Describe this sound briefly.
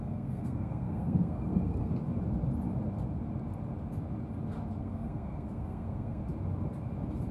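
Cabin noise inside an InterCity 225 Mk4 coach at speed: a steady rumble of wheels on rail and air past the body.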